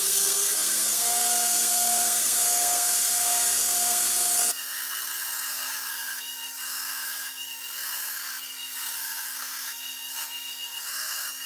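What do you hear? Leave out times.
Belt grinder motor spinning up.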